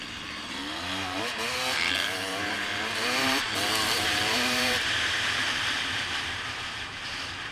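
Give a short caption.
Motocross dirt bike engine heard close up from on board.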